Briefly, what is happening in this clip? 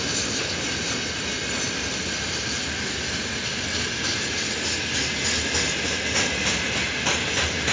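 Freight train of open gondola wagons rolling past close by: a steady rumble of wheels and wagon bodies, with regular clickety-clack as the wheelsets cross the rail joints.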